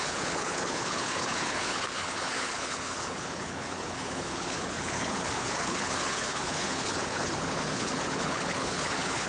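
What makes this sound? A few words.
ship horn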